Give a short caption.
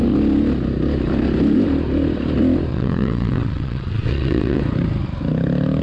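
Dirt bike engine riding singletrack, its revs rising and falling again and again as the throttle opens and closes.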